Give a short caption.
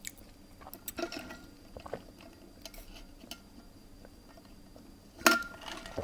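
Close mouth sounds of sipping a drink through a straw and swallowing, with faint wet clicks.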